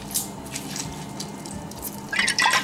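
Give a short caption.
Oil is poured into a small glass jar for a salad dressing, with drips, splashing and glass clinks in two busy stretches.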